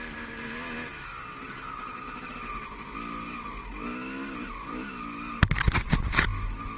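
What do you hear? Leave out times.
Dirt bike engine running close to the microphone, its pitch rising and falling again and again with the throttle.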